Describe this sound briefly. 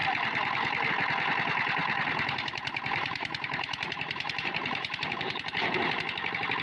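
Single-cylinder diesel engine of a two-wheel power tiller running under load with a rapid, even chug, the machine bogged in mud with its wheels spinning.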